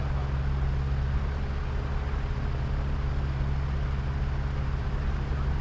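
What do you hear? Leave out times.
Sling TSi's Edge Performance Rotax-based aircraft engine catches and runs steadily, propeller turning.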